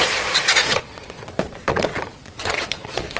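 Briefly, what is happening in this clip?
Plastic wrapping film being torn open and crumpled by hand, crinkling in irregular bursts with sharp crackles, around the plywood sheets of a wooden model kit.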